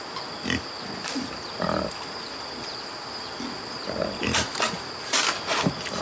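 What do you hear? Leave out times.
Black pigs grunting in short, scattered grunts while rooting about.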